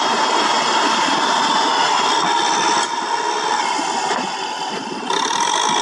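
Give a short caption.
Kubota M6040 tractor's four-cylinder diesel engine running steadily as the tractor pushes mud with its front dozer blade.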